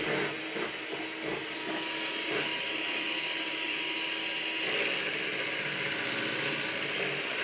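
Handheld electric mixer running steadily with a constant whine, its beaters whirring through a creamy pudding filling in a stainless steel bowl.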